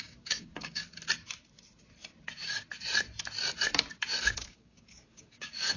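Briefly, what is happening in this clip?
Carving knife shaving thin wooden strips by hand: runs of short, dry scraping strokes in groups, with pauses between them.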